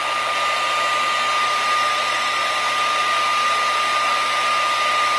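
Small handheld heat gun running on its low setting: a steady blowing hiss with a thin, steady whine.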